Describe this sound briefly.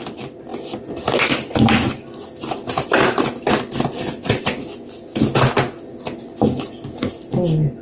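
A tarot card deck being shuffled by hand: irregular rustles and card-on-card slaps.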